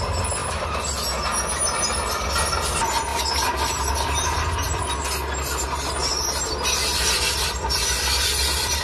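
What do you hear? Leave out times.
Komatsu D30P crawler bulldozer working, its diesel engine running steadily under load while the steel tracks squeal and clank.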